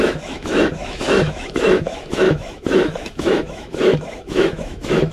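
Hand air pump worked in steady strokes, about two a second, each stroke a rush of air, inflating the air poles of an inflatable swag tent.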